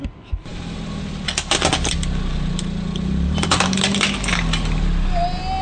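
A car tyre rolling slowly over an orange plastic toy and crushing it: two clusters of sharp plastic cracks and snaps about two seconds apart, over the low hum of the car's engine. A brief high tone sounds near the end.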